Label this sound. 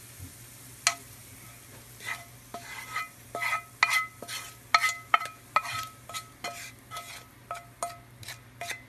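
frying pan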